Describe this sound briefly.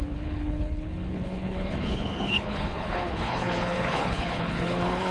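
Circuit racing cars running at speed, their engine notes climbing and dropping through gear changes as they go past, with two or more cars heard at once at times.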